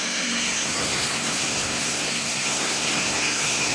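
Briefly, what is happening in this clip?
Electric angle grinder with a sanding disc running steadily, smoothing the steel of the gate so that nothing snags on it.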